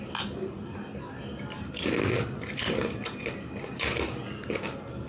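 A person biting and chewing crisp batter-fried masala peanuts: a run of irregular crunches, the loudest about two seconds in.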